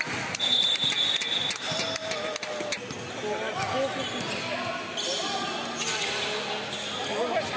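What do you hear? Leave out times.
Basketball game in an echoing sports hall: the ball bouncing on a hardwood court amid footsteps and players' and spectators' voices.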